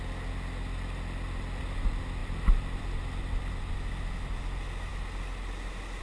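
White-water river rapids rushing steadily, with one brief low thump about two and a half seconds in.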